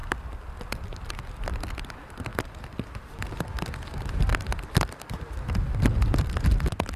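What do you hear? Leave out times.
Rain with gusts of wind rumbling on the microphone.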